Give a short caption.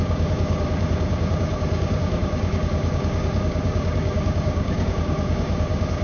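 Motor scooter engines idling at a stop.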